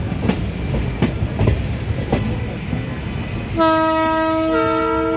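Train running at speed, heard from a passenger coach, with rumble and clickety-clack knocks from the rails. Near the end a train horn sounds a long blast of two tones, the higher one joining about a second after the first.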